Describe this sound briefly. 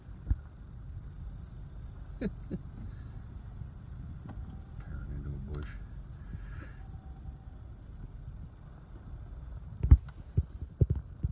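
A car idling in a steady low rumble, heard from inside the cabin, with several sharp knocks or clicks scattered through.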